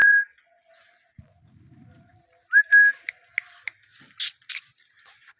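Rose-ringed parakeet whistling: two short notes that slide up and then hold, one at the start and one about three seconds in, followed by a quick run of sharp, high chirps.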